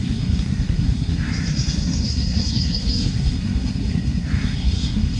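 A steady low rumble, with birds calling over it: a quick run of high chirps through the middle and a few shorter calls.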